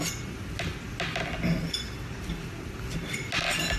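Eating noises: a few sharp, light clicks and clinks, with a louder cluster of them about three and a half seconds in.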